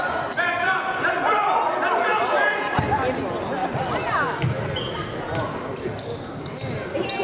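Spectators and players calling out in an echoing gymnasium, with a basketball bouncing on the hardwood court and short high squeaks of sneakers on the floor.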